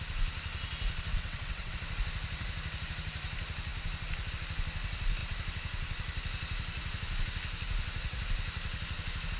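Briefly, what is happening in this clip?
Motorcycle engine idling with a steady low rumble, with a few short knocks and clicks.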